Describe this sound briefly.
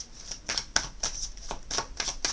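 A deck of tarot cards being shuffled by hand.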